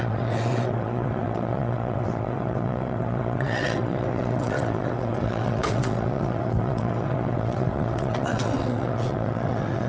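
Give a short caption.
A man breathing hard through his mouth during push-ups.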